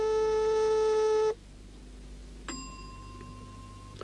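Lift call-button buzzer sounding as the button is pressed: a steady electric buzz for about a second and a half. About a second later comes a single bell ding that rings on and slowly fades, the signal that the lift has arrived.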